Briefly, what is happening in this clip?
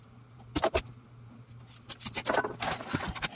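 Scattered clicks, taps and light clinks of small metal parts and a screwdriver being handled while taking apart a cassette deck.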